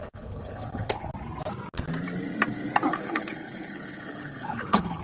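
Dishes being washed by hand in a stainless steel sink: water running, with several sharp knocks of metal cookware against the sink.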